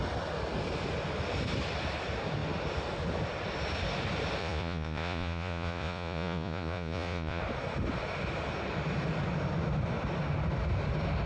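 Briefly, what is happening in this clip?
Airbus A319 airliner's jet engines running steadily: a continuous rumble and hiss with a faint high whine.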